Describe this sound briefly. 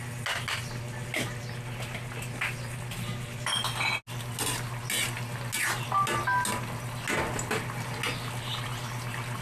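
A metal ladle clinks and scrapes against an aluminium wok and its lid while a chicken stew is stirred and covered.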